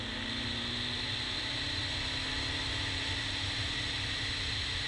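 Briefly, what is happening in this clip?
Honda TRX400EX quad's single-cylinder four-stroke engine running at speed, with wind rushing over the helmet-mounted microphone.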